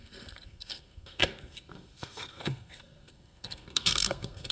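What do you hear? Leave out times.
Ratchet wrench clicking as bolts on a dirt bike's radiator mounts are tightened. A few separate clicks and knocks of handling come first.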